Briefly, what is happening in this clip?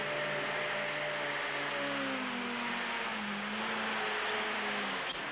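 Motor vehicle engine running under a steady hiss of road noise.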